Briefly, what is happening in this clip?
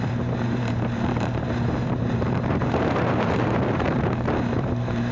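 Carrier outdoor air-conditioner condensing unit running: a steady hum from its Bristol reciprocating compressor over the rushing air of the condenser fan, a compressor that the owner believes is close to failing.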